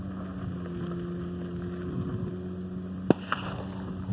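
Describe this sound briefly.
Honda Ridgeline's V6 engine pulling the pickup up a steep dirt hill.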